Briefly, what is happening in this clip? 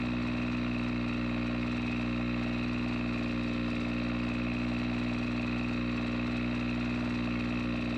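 Fichtel & Sachs Stamo ST-204 single-cylinder two-stroke engine driving a generator, running steadily at an even speed during a test run.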